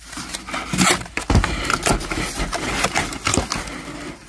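Cardboard boxes being handled: flaps scraping and rustling, with a few sharp knocks as small boxes of AAA batteries are lifted out of a larger carton.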